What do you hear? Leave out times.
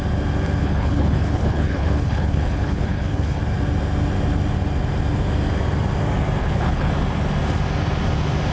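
Steady drone of an EV97 Eurostar microlight's engine and propeller in flight, heard from inside the cockpit.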